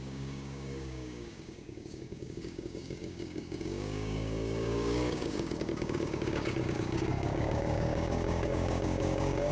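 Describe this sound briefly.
Jawa 250/353 motorcycle's single-cylinder two-stroke engine approaching, its revs repeatedly rising and dropping back as it rides.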